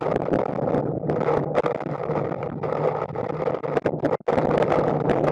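Hurricane-force wind buffeting the microphone of a storm-surge probe camera: a dense, steady rush of noise. The sound cuts out for a moment about four seconds in.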